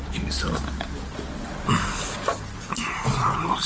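Small cardboard product box being handled and opened: faint rustling and sliding of the lid and tray, with a few light taps and clicks in the second half.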